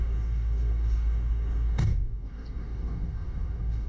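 A single sharp metallic tap about two seconds in, a steel tool knocking against the hydraulic ram's seal gland clamped in a bench vise, with a brief ring after it, over a steady low hum.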